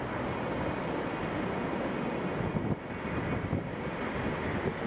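Steady roar of an Airbus A380's engines as the jet rolls out down the runway after landing, with wind buffeting the microphone over it and a faint steady whine on top.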